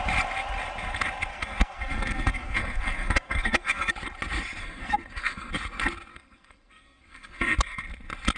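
Camera handling noise: gloves and jacket fabric rubbing and knocking against a GoPro HD's waterproof housing as it is taken off the chest mount and turned round, a run of irregular scrapes and knocks with a quiet gap about two-thirds of the way in.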